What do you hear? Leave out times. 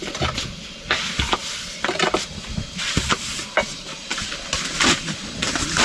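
Long thin wooden rolling pin working flatbread dough on a low round wooden board, with irregular light knocks and clacks of the pin against the board.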